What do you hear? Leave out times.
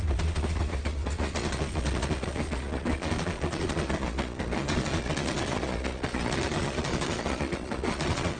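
Passenger train cars rolling past close by: a loud, steady rumble of wheels on rail with constant clattering over joints.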